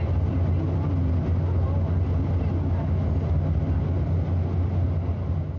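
Mercedes-Benz OM 926 LA inline six-cylinder Euro VI diesel in an O-500U BlueTec 6 city bus, idling steadily with a deep, even hum; it fades out right at the end.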